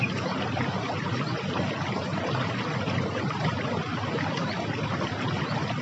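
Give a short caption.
Steady rushing of running water, even and unbroken.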